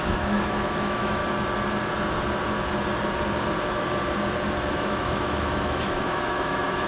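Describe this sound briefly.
Rebel Max CNC mill with a Fanuc OM control humming steadily while its axes are jogged by push button.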